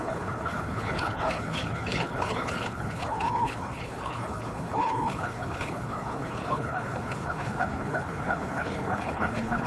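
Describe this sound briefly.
A beaver gnawing through a branch, its teeth scraping wood in a quick run of short clicks, while geese honk in the background.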